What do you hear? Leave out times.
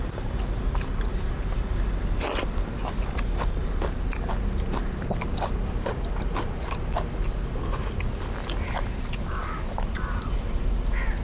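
People eating biryani quickly: chewing.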